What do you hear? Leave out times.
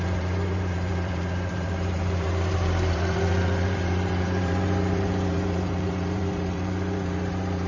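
Diesel engine of an enclosed portable air compressor running at a steady idle, just after starting, with an even, unchanging pitch.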